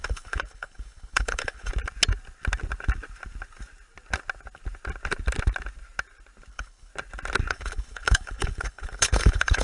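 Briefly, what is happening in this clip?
Mountain bike descending rough forest singletrack at speed: tyres on dirt and stones, and the bike rattling with a dense run of irregular knocks over roots and rocks, under a low rumble of wind on the microphone.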